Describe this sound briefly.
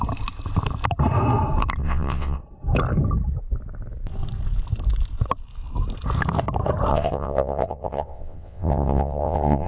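Underwater sound picked up by a free-diver's action camera: water rushing and gurgling against the housing in uneven surges as the diver swims, with many sharp clicks scattered throughout.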